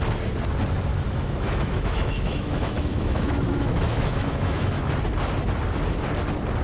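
Heavy wind rumble on the microphone of a camera mounted on a moving motorcycle at road speed, steady throughout, with the motorcycle's engine running underneath.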